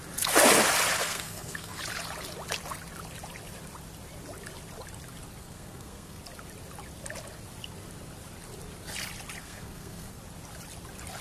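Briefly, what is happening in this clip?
A cast net thrown into a river.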